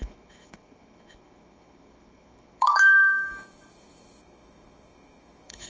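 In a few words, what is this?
clink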